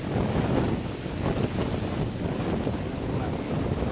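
Wind buffeting the microphone: a steady low rumble that gusts up and down.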